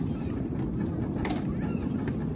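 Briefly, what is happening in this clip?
Miniature live-steam locomotive pulling a ride-on train along the track: a steady low rumble of the running train.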